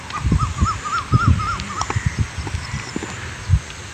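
An animal calling: a quick run of about ten short, high, rising-and-falling notes in the first half, with scattered low thumps, the loudest one near the end.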